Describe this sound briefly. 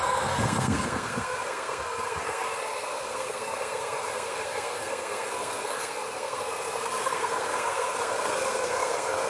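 Radio-controlled hydraulic scale Cat 336D excavator digging, its pump and motors running with a steady whine.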